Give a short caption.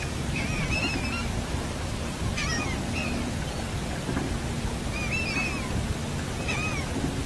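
A flock of gulls calling overhead.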